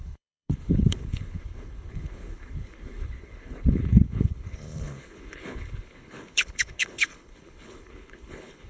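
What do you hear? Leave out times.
Horses feeding at round hay bales: irregular low rustles and thumps from the horses as they move and eat.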